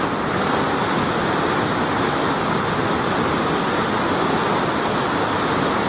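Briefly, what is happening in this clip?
Floodwater of the Winooski River pouring over and around a concrete dam.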